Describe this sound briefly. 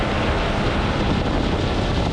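Power boat under way: heavy wind buffeting on the microphone over the rush of water past the hull and the boat's engine.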